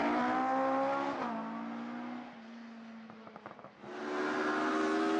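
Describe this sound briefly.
A BMW 2002 racing car's eight-valve four-cylinder engine at full throttle, pulling away hard with revs dipping and climbing.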